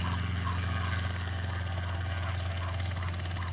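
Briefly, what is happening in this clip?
Robinson R22 training helicopter hovering low.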